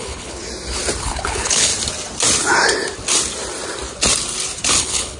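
A hand sickle slashing through thick, overgrown weed stalks: about six sharp cutting strokes, coming roughly every second, starting about one and a half seconds in.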